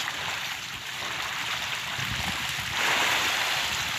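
Fish splashing and churning at the surface of a net-pen fish cage as they take feed, with a louder rush of splashing about three seconds in.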